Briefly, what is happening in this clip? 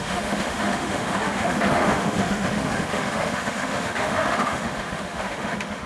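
1909 Robert Bell steam traction engine under way, its exhaust chuffing rapidly from the stack with a steady steam hiss.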